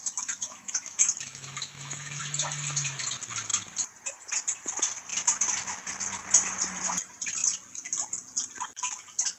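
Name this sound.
clicks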